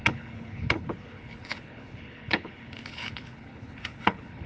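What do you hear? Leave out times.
A long knife chopping the husk off a sugar palm (palmyra) fruit.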